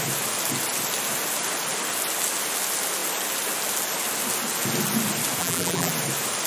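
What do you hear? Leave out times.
Steady rain falling, with two low thunder rumbles.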